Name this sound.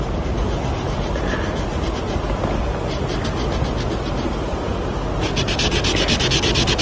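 pen on paper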